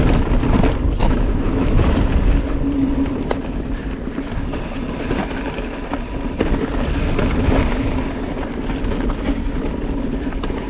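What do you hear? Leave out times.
Mountain bike rolling down a dirt and gravel trail: knobby tyres running over the ground and the bike rattling over bumps, with a deep rumble under it all.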